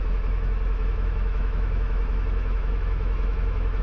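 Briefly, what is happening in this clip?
Tractor engine idling steadily, heard from inside its cab.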